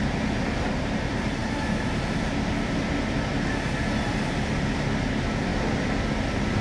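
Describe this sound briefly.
Electric log-sawing machine running steadily: an even mechanical noise with a constant low hum and a thin high whine.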